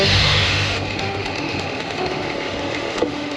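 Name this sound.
chainsaw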